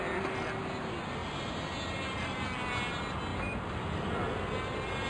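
Motor and propeller whine of a small RC model airplane passing overhead, rising and falling in pitch, over a steady outdoor background hiss.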